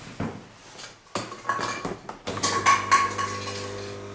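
A few sharp clinks and knocks, then from about halfway a steady low-pitched hum with several overtones that slowly fades over about two seconds.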